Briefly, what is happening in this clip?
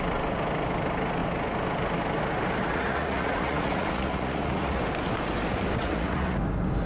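A 2013 Audi A3's engine idling steadily, with an even hiss over it.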